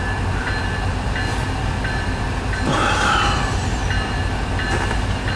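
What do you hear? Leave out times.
Railroad grade-crossing bell dinging in a steady, even rhythm over the low rumble of an approaching CSX coal train.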